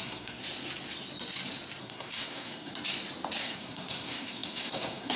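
A spatula scraping and knocking in a pan in repeated stirring strokes, about two a second, as urad dal and dried red chillies are dry-roasted without oil.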